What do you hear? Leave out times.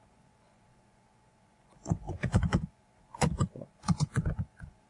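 Typing on a computer keyboard.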